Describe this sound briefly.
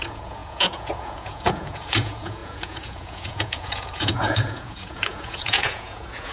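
Irregular sharp metallic clicks and clinks as the governor of a GM 700R4/4L60 automatic transmission is worked out of its bore in the transmission case by hand.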